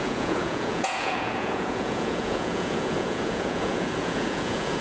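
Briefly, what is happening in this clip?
New York City subway trains running through an underground station: a steady rumble of wheels and motors on the track.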